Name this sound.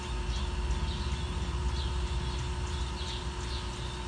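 bird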